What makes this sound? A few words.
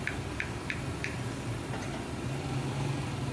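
deep frying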